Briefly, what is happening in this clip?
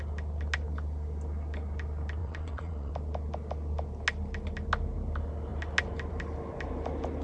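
Light, irregular typing clicks scattered throughout, over a steady low hum.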